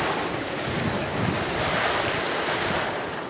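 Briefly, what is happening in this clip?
Waterfall Geyser erupting.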